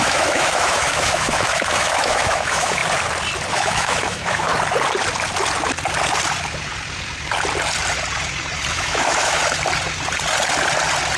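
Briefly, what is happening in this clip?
Shallow, muddy pond water splashing and sloshing as a cast net is dragged through it and hauled in, swelling and fading irregularly.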